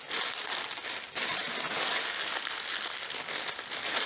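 Clear plastic packaging bag crinkling as it is handled and opened, with a couple of small sharp ticks about half a second in.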